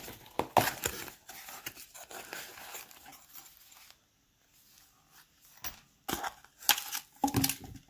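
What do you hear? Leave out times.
Small cardboard box being opened by hand.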